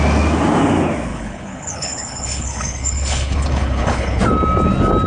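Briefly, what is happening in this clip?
Automated side-loader garbage truck at work. The diesel engine revs up and down as the hydraulic arm lifts and dumps carts, with rising hydraulic whines and several sharp bangs of carts slamming against the hopper.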